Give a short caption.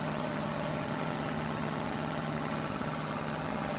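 Fire engine's motor running steadily at the pump panel, driving its fire pump while it draws water through a hard suction hose.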